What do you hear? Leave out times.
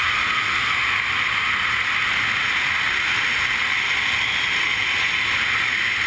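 Freefall wind rushing loudly and steadily over a GoPro's microphone during a skydive.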